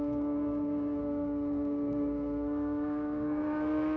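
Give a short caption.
Kawasaki Ninja superbike's engine pulling at highway speed, its steady tone climbing slowly.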